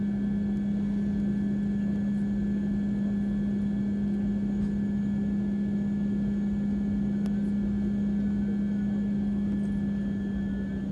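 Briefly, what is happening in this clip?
Turboprop airliner's engine and six-bladed propeller running at low power while taxiing, heard inside the cabin: a steady deep drone with a thin high whine above it.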